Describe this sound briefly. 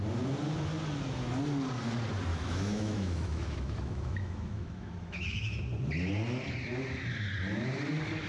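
BMW E30 coupe's M30B35 straight-six revving up and down repeatedly as the car is thrown around.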